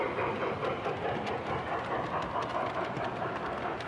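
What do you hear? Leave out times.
Model freight train rolling past, its wheels clicking over the rail joints, with a steady running noise under the clicks.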